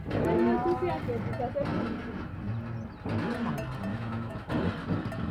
Lupane, Zimbabwe - At the borehole…
On the way, we are passing a few homesteads, getting drawn into conversations, and then joined on the way to the borehole, where some other women from the village are already busy pumping... It’s a “heavy borehole” the women say, the water only comes slowly, reluctantly and after much labour of four women pumping…
26 October 2013